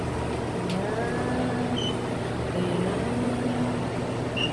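A steady low mechanical hum over even background noise, with a few faint, brief pitched sounds.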